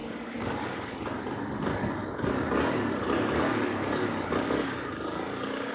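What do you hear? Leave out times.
Yamaha Ténéré 250's single-cylinder engine running at low speed while riding in slow city traffic, with wind rushing over the microphone.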